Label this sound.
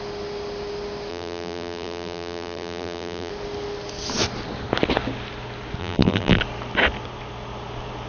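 stepper motor controller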